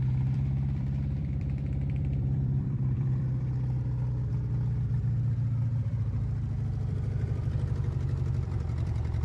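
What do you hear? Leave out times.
Swapped-in Toyota Kijang/Corolla DX four-cylinder engine in a Mercedes-Benz 230 idling steadily.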